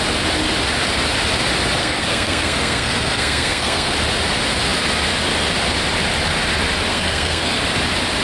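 Steady hiss of heavy monsoon rain and tyres on a wet, busy road, with a low traffic rumble underneath and no distinct horns or engines standing out.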